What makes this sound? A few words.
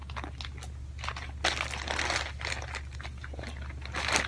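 plastic bag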